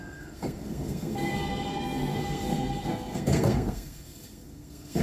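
A door warning tone sounds steadily for about two seconds, then the sliding doors of a Nippori-Toneri Liner car shut with a loud knock. A second loud knock comes near the end.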